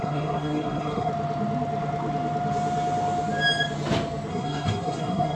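MAN Lion's City G CNG articulated bus with its MAN E 2866 gas engine running, heard on board: a steady engine and drivetrain hum with a whine held at nearly one pitch. A short beep sounds about three and a half seconds in, with a knock just after.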